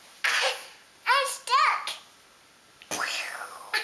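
A toddler's voice: two short, high-pitched calls that rise and fall about a second in, between breathy bursts, with a longer breathy noise near three seconds.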